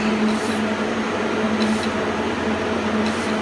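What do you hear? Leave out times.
Automatic bag-labeling machine running: a steady motor and conveyor hum.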